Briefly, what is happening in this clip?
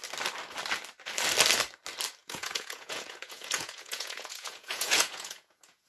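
Clear plastic packaging crinkling and rustling as a vacuum-sealed garment is pulled out of a zip-top plastic bag, in irregular handfuls.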